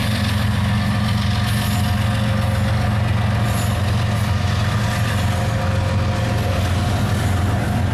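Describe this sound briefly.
Diesel locomotives of a CSX freight train running under power, a loud, steady low engine drone with rumbling noise over it.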